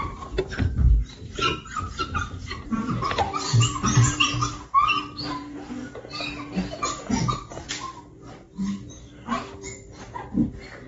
Sound effects > Objects / House appliances
OBJHsehld-Samsung Galaxy Smartphone Window, Mirror, Wiping Squeaks Nicholas Judy TDC
Window or mirror wiping squeaks.
foley, mirror, window, wipe, Phone-recording